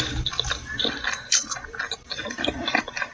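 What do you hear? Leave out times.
Close-miked eating sounds of a person chewing and biting chicken coated in mumbo sauce: many irregular sharp mouth smacks and clicks.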